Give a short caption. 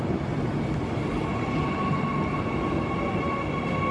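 KRL KFW i9000 electric multiple unit rolling into the station past the platform.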